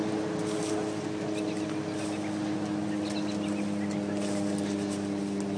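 A large flock of small birds in flight, with a few faint short chirps and brief soft rushes, over a steady low hum.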